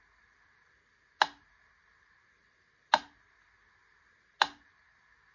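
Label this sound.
metronome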